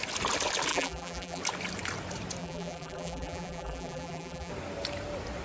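Steady rush of a swollen mountain creek, with wind on the microphone, and a cluster of clicks and knocks about half a second in.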